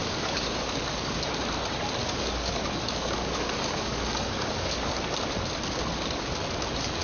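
A motor launch pushing through thin lake ice: broken ice shards crackling and clinking against the hull amid the rush of churned water, over a steady low engine drone.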